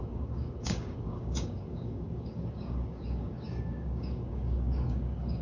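Two light clicks about half a second apart, about half a second in, from handling a wire connector and heat-shrink tubing during the wiring, with faint chirping in the background.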